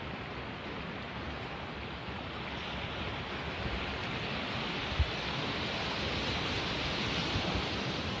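Sea surf on a pebble beach: a steady wash that swells for several seconds and then eases off. One soft knock about halfway through.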